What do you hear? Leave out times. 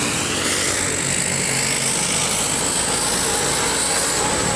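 Tour bus and motorcycles driving past on a hill road: the bus's diesel engine drone grows louder as it approaches.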